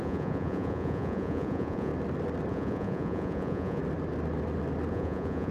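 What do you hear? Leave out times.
Cabin noise inside an Airbus A319-114 in flight: a loud, steady, low drone of its CFM56-5A jet engines and the airflow around the fuselage.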